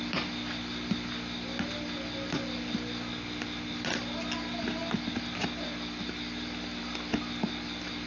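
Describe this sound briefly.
Needle-nose pliers snipping and snapping off bits of brittle, broken plastic edge: about a dozen sharp, irregular clicks.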